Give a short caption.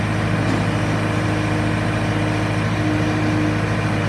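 Bobcat S250 Turbo skid steer's 3.3 L four-cylinder Kubota turbo diesel running steadily.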